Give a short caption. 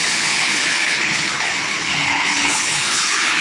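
Small automatic paper core cutting machine running.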